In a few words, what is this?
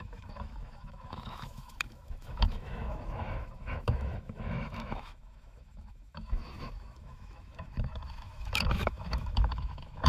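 vegetation scraping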